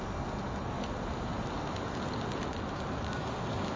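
Lump charcoal fire burning in a portable grill, giving small sharp crackles over a steady rushing noise with a heavy low rumble.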